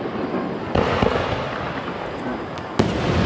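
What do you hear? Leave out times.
Aerial firework shells bursting overhead.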